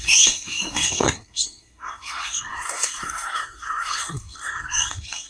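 Rustling of bitter melon vine leaves with a few sharp clicks as the fruit's stem is worked with metal pliers. From about one and a half to four and a half seconds in, a bird calls in a run of five or six short, repeated chirps.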